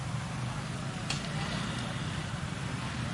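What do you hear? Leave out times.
A motor vehicle engine running steadily at a low pitch.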